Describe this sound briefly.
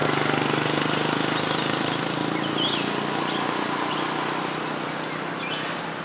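A vehicle's engine hum fading steadily away, as if driving off into the distance.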